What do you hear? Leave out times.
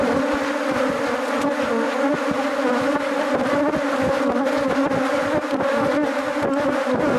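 Honeybees buzzing in a dense, steady hum around an open box hive, the colony stirred up as its frames are lifted out.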